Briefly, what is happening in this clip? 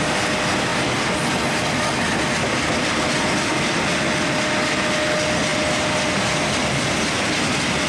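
Freight cars rolling past close by: a steady rumble and clatter of steel wheels on rail, with thin squealing tones from the wheels at times.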